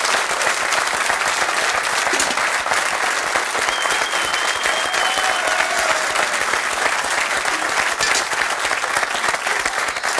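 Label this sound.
audience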